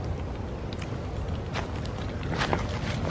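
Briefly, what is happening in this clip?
Footsteps on dry grass and sandy ground.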